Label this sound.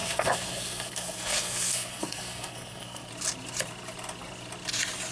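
paper page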